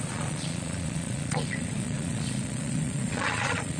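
Metal spoon stirring thin batter in a stainless steel bowl, with a sharp clink about one and a half seconds in and a short run of clinks and scrapes against the bowl near the end, over a steady low hum.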